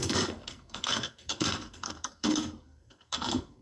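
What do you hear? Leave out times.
Kitchen handling sounds: irregular knocks and clatters of containers and utensils, with a few longer rustling or pouring stretches, as ingredients are added while marinating chicken.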